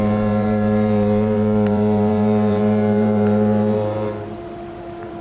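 A ship's horn sounding one long, low blast of about five seconds, then dying away.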